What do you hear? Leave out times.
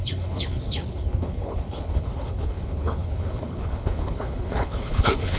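A dog panting.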